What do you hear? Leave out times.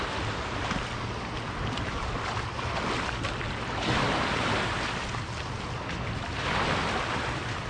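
Sea waves breaking and washing up on the beach.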